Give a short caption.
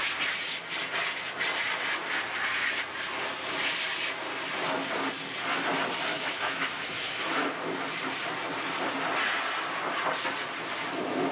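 High-velocity dog grooming dryer blowing air through its hose nozzle onto a wet dog's coat: a steady rushing hiss with a thin high whine. The hiss swells and dips as the nozzle is moved over the fur.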